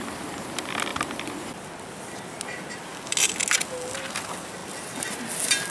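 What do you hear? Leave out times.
Metal tongs scraping and clicking a few times against a salmon cooked on a hot rock as it is lifted off, with light crackling from the wood fire beneath.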